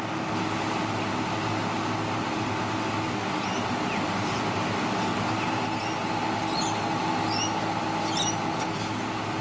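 Excavator's diesel engine running steadily at a constant pitch, close by, while its bucket is held raised for calibration.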